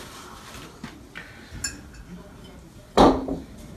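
Glass bottles and dishes being handled on a counter: a few faint clinks, then one louder knock about three seconds in.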